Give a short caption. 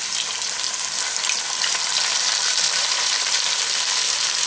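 Sliced onions and green chillies frying in hot oil in a pan: a steady sizzle with scattered crackles that grows a little louder as chopped tomatoes go in.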